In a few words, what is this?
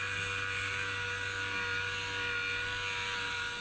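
orbital sander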